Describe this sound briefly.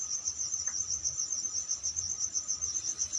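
Insects trilling: a continuous high-pitched, fast, even pulsing.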